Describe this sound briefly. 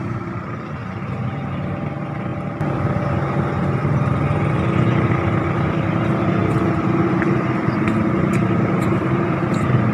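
A steady engine-like hum that holds an even pitch throughout, with a few faint clicks.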